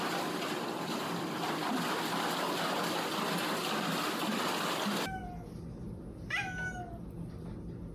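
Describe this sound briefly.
Indoor swimming pool water noise.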